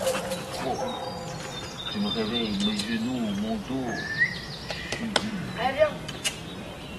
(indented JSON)
{
  "title": "Avenue Nekkersgat, Uccle, Belgique - cars are back",
  "date": "2020-04-15 18:32:00",
  "latitude": "50.79",
  "longitude": "4.33",
  "altitude": "63",
  "timezone": "Europe/Brussels"
}